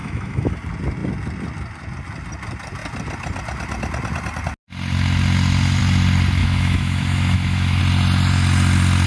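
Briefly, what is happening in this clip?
Vladimirets T-25 tractor's two-cylinder air-cooled diesel working under load as it pulls a plough, at moderate level as the tractor draws away.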